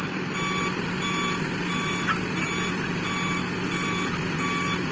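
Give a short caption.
Volvo crawler excavator's diesel engine running steadily under load while its warning alarm beeps over and over at an even pace, as it lifts and carries a portable site cabin on chains.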